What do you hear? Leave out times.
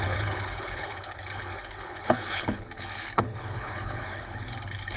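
Wind buffeting the microphone of a camera mounted on a moving road bike, a loud low rumble mixed with road noise.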